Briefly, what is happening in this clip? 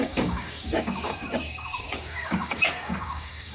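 Steady, high-pitched buzz of insects.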